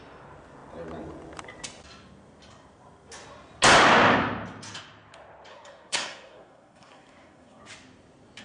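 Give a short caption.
Rifle shots on a range.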